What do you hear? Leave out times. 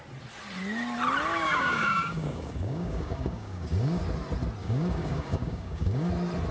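A car.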